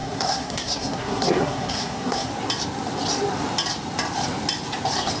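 Food sizzling in hot oil in a thin wok while a metal spatula stirs and scrapes the pan, about two strokes a second. The ingredients are being stir-fried with chili flakes until they turn crunchy.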